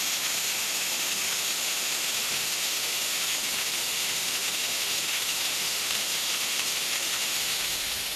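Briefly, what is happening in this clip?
Apple Orchard Falls, a mountain waterfall, rushing steadily and loud: a dense hiss of falling water.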